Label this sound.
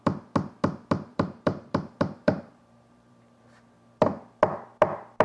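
hammer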